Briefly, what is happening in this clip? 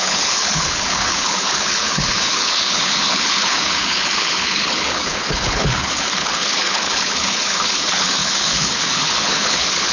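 Small N and Z scale model trains running on their track.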